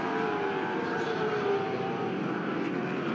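V8 muscle race cars running at racing speed on a circuit, their engine note steady and slowly falling in pitch over the few seconds.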